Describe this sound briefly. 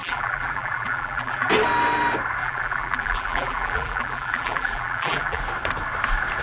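OKI Microline 320 Turbo dot-matrix printer printing a line of text, along with typing on a PS/2 keyboard.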